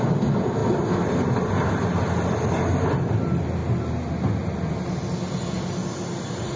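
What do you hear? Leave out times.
CAT 6030 hydraulic mining shovel running under load: a steady diesel-and-hydraulic drone with several held tones.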